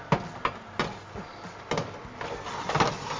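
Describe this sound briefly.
Foil-lined metal baking tray being slid out of an oven over the wire rack.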